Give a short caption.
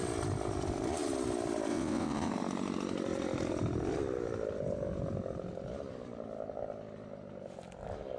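Chainsaw running and cutting into hedge branches, its engine pitch dropping under load and climbing again as the cut eases.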